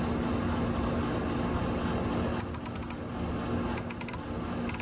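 Depth micrometer's ratchet thimble clicking in three quick runs as it is turned down onto a carburetor flange, the ratchet slipping once the spindle seats. A steady room hum lies underneath.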